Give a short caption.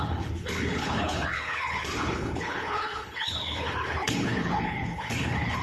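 Repeated thuds of taekwondo kicks striking hand-held kick pads, with a voice sounding almost throughout, over them.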